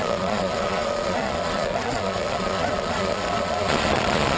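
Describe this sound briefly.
Racing outboard engine on an offshore powerboat running at high speed, its note wavering up and down, over the hiss of spray and rushing water.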